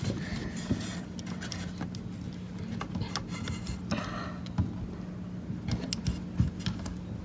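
Small plastic LEGO pieces being handled and pressed together: faint, scattered clicks and taps over a steady low hum.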